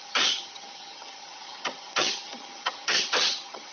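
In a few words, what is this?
hammer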